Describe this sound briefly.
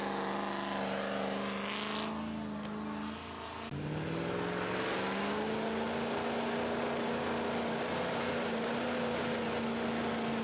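Land Rover Discovery's tuned Rover V8 engine pulling hard at steady revs as the truck ploughs through deep mud.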